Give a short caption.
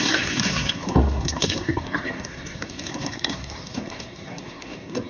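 Water pouring and splashing into a stainless steel sink as cooked instant noodles drain through a mesh strainer.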